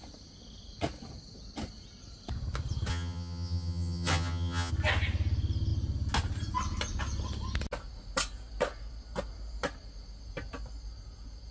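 Insects chirring steadily, with several sharp knocks scattered through. A low pulsing hum comes in about two and a half seconds in, runs for about five seconds and cuts off suddenly.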